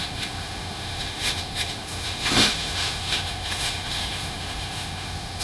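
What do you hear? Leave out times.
Soft handling noises as a potted primula is gripped and shifted in its saucer and a small hand tool is set down on the table: a few light knocks and rustles.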